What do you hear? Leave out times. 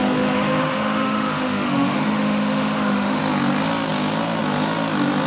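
A pulling tractor's engine running hard at high revs under load.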